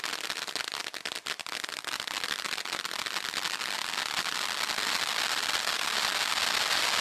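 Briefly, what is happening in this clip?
Ground firework fountain spraying sparks.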